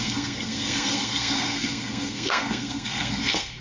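Steady hiss of a running tap that stops about three seconds in. A kitchen knife knocks on a wooden cutting board three times in the second half, the first knock the loudest.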